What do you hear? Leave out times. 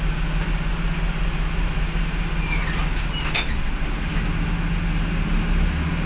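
Bus engine running steadily while the bus is under way, heard from inside the cabin, with a constant low hum and a few light clicks and rattles.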